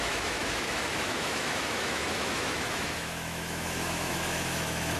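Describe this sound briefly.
Surf breaking and hissing.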